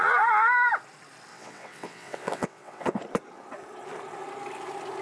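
Kitchen tap running into a stainless steel sink. Near the start there is a loud, high-pitched wordless cry with a wavering pitch, and around the middle a few sharp knocks.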